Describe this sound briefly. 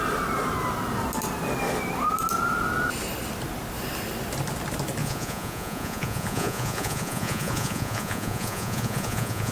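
Laptop keyboard being typed on softly, with a few sharp clicks.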